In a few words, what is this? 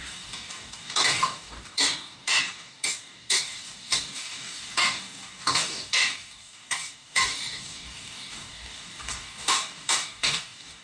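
frying food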